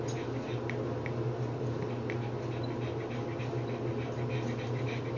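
Scissors snipping the long fur under an old small dog's belly, a run of light, quick clicks, over the dog's steady panting and a low steady hum.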